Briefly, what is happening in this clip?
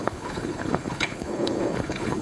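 Rustling and scattered small clicks from hands working a wire loop under a terminal screw on an electrical outlet.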